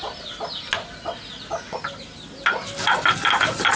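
Cumin seeds being ground into paste on a flat stone grinder: rhythmic scraping strokes, several a second, that start a little under three seconds in. Before that there are faint bird calls and a single sharp knock about a second in.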